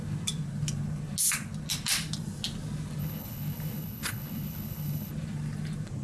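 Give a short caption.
Sharp clicks and handling of a Coca-Cola aluminium soda can as it is picked up and its pull tab cracked open.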